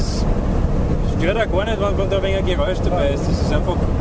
A4 motorway, from bratislava to vienna
going with a truck driver from bratislava to vienna, talking about the gradual decay of the viennese suburban neighbourhood of stadlau, where he is native